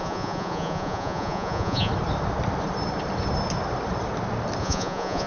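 Crow pecking at food in a dish, its beak giving a few light, separate taps and clicks over a steady background hum.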